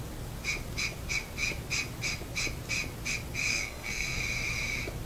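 A faint high-pitched tone pulsing about three times a second for roughly three seconds, then held steady for about a second, over a low steady hum.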